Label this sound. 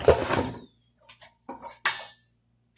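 frying oil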